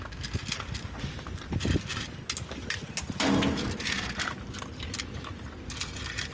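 A golden retriever eating dry kibble from a small bowl: a run of small crunches and clicks, with one loud clack about three and a half seconds in.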